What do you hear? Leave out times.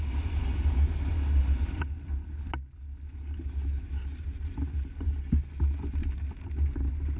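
Wind buffeting the action camera's microphone with a deep rumble, over the steady hiss of a snowboard sliding across ice.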